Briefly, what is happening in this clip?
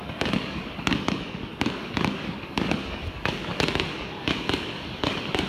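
Aerial fireworks shells bursting in quick succession.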